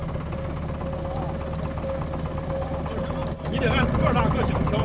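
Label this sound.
boat engine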